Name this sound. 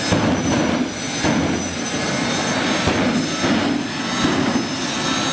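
jet engine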